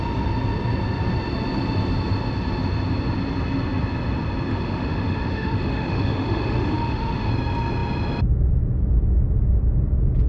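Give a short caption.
CRH Hexie high-speed electric train pulling into the platform.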